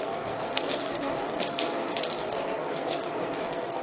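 Seasoning shaken from a shaker onto raw chicken pieces in a pan: a quiet, uneven patter of fine, high ticks.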